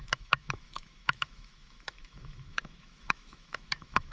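Water dripping and splashing: irregular sharp wet ticks, about three or four a second, over a faint hiss.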